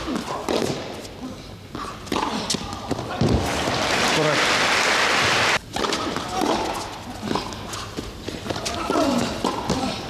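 Indoor tennis arena crowd between points: murmuring and scattered voices with a few sharp knocks, and crowd noise swelling in the middle. The sound drops out briefly twice where the footage is cut.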